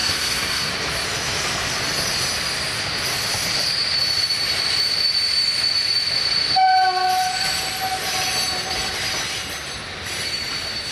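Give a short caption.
Passenger train hauled by an EP07 electric locomotive rolling past.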